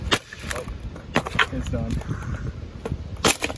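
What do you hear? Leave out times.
Worn wooden skateboard deck being stomped to snap it: about five hard wooden cracks at uneven intervals.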